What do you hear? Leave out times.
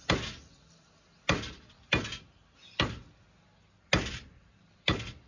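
Butcher's cleaver chopping mutton into small pieces.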